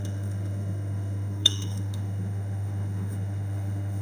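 A metal utensil clinks once, sharply and with a short ring, against a ceramic plate of rice about two seconds in, with a few faint utensil ticks around it. A steady low electrical hum runs underneath throughout.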